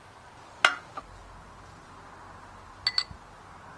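Metal utensils clinking against a ceramic bowl: one sharp clink about a second in, a small tap just after, and two quick ringing clinks near the three-second mark.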